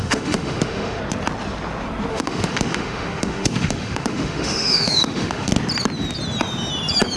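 Aerial fireworks going off in a rapid, irregular run of sharp bangs and crackling pops over a low rumble. From about four seconds in, several high whistles join in, each falling in pitch.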